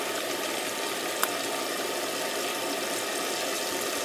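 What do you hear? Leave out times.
Curry cooking in a pot on the stove, a steady bubbling hiss, with a couple of small clicks.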